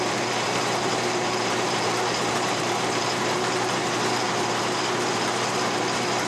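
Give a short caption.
Atlas lathe running steadily.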